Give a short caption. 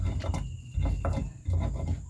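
Loud, irregular knocks and rustles.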